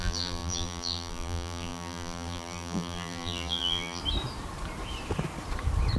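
A young Quarter Horse mare walking on arena sand, with a few soft hoof thuds over a low rumble. A bird sings short repeated chirping phrases, most clearly near the end.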